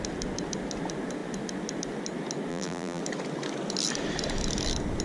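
Spinning reel clicking in an even run of short ticks while a big fish is played on the line, about six ticks a second at first and slowing to two or three. A short scraping rustle comes about four seconds in.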